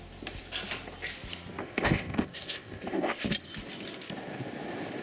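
A large bunch of keys jangling and clicking as a key is worked in a car's door lock, with a string of sharp clicks and knocks that stops about four seconds in.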